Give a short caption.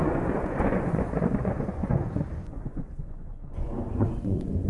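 Thunder rolling from a nearby lightning storm.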